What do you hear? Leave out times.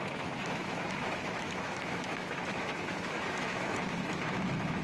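Heavy thunderstorm rain pouring down steadily.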